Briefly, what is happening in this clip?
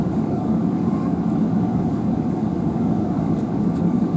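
Cabin noise inside a Boeing 777-300ER during taxi: a steady low rumble from its GE90 engines at taxi power, with a faint steady whine above it.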